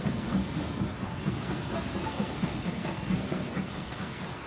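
BR Standard Class 4MT tank locomotive 80097 moving slowly along the platform line, steam hissing from around its cylinders over a steady clatter and rumble of the engine and wheels.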